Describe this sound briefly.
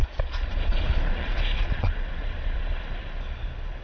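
Steady low rumble with irregular sharp knocks, picked up by a GoPro action camera's own microphone.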